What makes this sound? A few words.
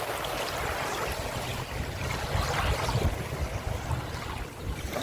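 waves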